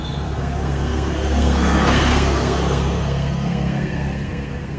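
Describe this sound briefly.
A motorbike passing close by.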